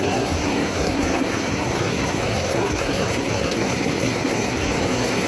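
Steady rushing of a river flowing over stones, an even noise with no breaks, with a few faint ticks.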